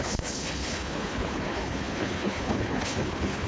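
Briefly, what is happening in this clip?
Norfolk Southern GE Dash 9 locomotive's Nathan Airchime K5LA horn sounding the grade-crossing signal, long, long, short, long, a multi-note chord.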